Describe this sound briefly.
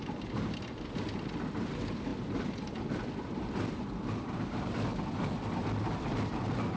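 Half-track running, a steady low rumble from its engine and running gear, with many small rattles and knocks from the tracks and hull.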